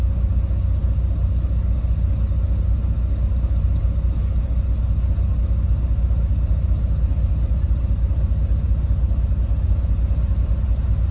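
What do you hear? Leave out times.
Double-decker bus engine idling while the bus waits at a red light, a steady low rumble heard from the upper deck.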